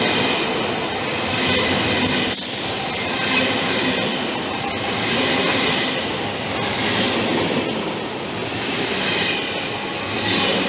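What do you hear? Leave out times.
ICE high-speed train running past along the platform close up: a steady rush of wheels on rails.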